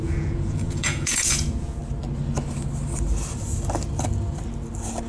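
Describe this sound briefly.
Cardboard packaging of a boxed pair of wired earbuds being handled and opened.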